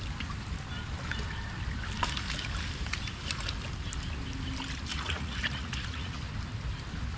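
Water splashing and sloshing in a shallow, flowing ditch, with scattered small splashes and clicks over a steady low rumble.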